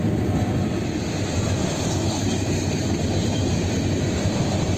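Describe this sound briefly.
Freight train of hopper cars rolling past close by: a steady, loud rumble of steel wheels on the rails.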